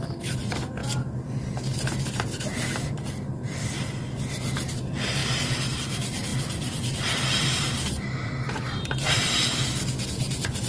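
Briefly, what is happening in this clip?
Stiff brush scrubbing the oily casing of a Suzuki RC100 motorcycle engine during a gasoline wash, in uneven runs of strokes with short pauses, over a steady low hum.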